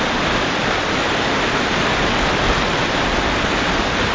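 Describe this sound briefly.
River rapids: whitewater rushing steadily over rocks, an even hiss-like rush with no breaks or changes.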